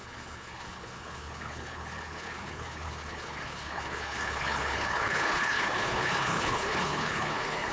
Ln., Sec., Zhongyang N. Rd., Beitou Dist - Late at night
Late at night, Mew, Household washing machine next door sound, Traffic Sound, Zoom H6 M/S